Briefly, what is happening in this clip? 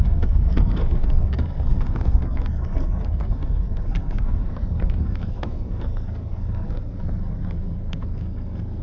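Car driving slowly over a rough, rubble-strewn road, heard from inside the cabin: a steady low rumble of engine and tyres with scattered small clicks and rattles.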